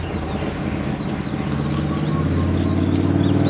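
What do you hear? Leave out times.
A motor vehicle's engine running close by.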